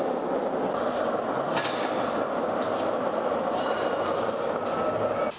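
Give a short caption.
BMX tyres rolling on a concrete floor.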